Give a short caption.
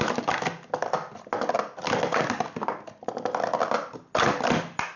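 Speed Stacks sport-stacking cups clattering as they are stacked up and down at speed.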